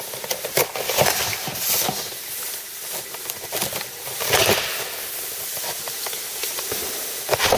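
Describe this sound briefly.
T-bar applicator pad sliding and swishing through wet floor finish on a hardwood floor, with scattered sharp clicks and knocks from handling the pole.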